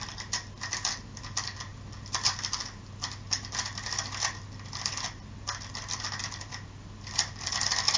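An MF3RS M 2020 3x3 speedcube being turned fast during a timed solve: rapid, irregular bursts of clacking clicks as the layers snap round, with a dense flurry near the end.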